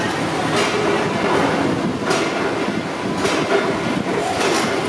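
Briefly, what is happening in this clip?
Multi-station metal-spinning machine running, its rotating chucks and rollers working the edges of aluminium pressure-cooker lids, with a steady mechanical din and rattling metal clatter.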